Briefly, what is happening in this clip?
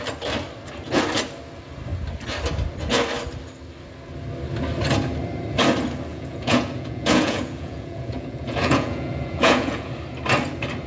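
Hitachi excavator chipping a felled oil palm trunk with its chipping bucket.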